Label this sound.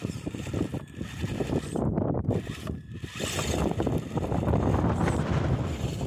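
wind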